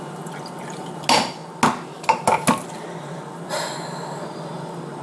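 A handful of sharp clinks and knocks of kitchenware handled on a counter, a stainless-steel kettle and a small glass vial among them: the loudest about a second in, then four quicker ones over the next second and a half, and a softer brushing sound near four seconds.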